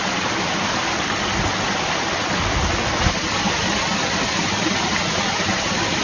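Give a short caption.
Steady outdoor rushing noise.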